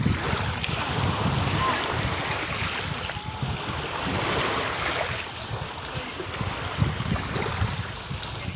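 Sea water and small waves washing, with wind buffeting the microphone in gusts.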